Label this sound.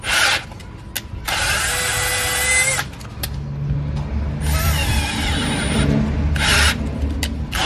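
power drill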